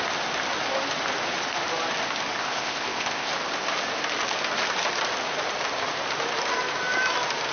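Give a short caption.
Steady rain falling, with many individual drops ticking close by.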